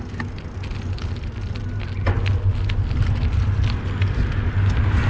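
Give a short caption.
Wind buffeting a bicycle handlebar-mounted GoPro's microphone while riding: a steady low rumble with road noise from the rolling bike, broken by a few sharp clicks.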